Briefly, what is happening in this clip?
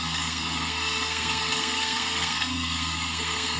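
Hitachi mini excavator's diesel engine running steadily under load while the arm works.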